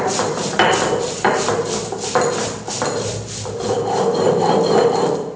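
Stone roller grinding on a stone grinding slab (ammi kal), crushing coriander seeds, dried red chillies and garlic into a wet masala paste: gritty back-and-forth rubbing strokes. Each stroke starts with a sharp scrape, about one a second at first, and the rubbing runs more evenly later.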